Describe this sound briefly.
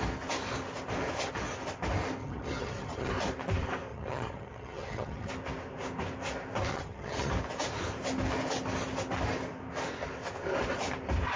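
Sneakers landing on a foam exercise mat during burpees.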